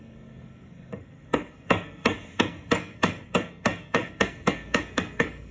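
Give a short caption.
Steel hammer striking a small piece of gold held with pliers on a small steel anvil. A single tap comes first.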